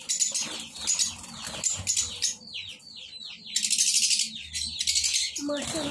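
Many small aviary birds chirping in rapid short, downward-sweeping calls, with a dense burst of harsh chatter about three and a half seconds in.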